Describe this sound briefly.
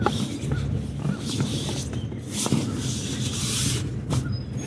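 Outdoor ambience: birds chirping over a steady low rushing noise, broken by scattered clicks and knocks.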